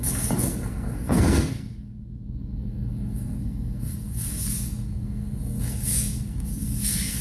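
A judoka thrown in a judo throw lands on the tatami mats with a breakfall, one loud slap-and-thud about one and a half seconds in. A steady low hum runs underneath, and a few softer shuffles follow later.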